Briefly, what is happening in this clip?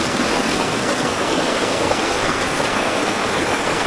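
Small rocky creek running over stones in small cascades: a steady rush of water.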